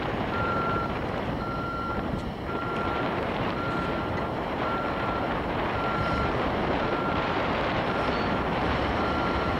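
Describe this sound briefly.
Diesel engines of mobile cranes and site machinery running.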